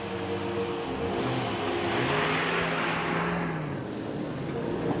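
Off-road 4x4 engine revving up and easing off several times as it drives over sand dunes, with a rushing hiss in the middle.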